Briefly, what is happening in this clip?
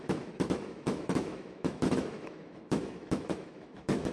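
Aerial fireworks shells bursting in quick succession.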